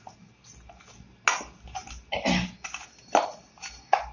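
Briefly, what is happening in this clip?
Hands kneading dough in a stainless steel bowl: an irregular string of squishes and knocks against the bowl.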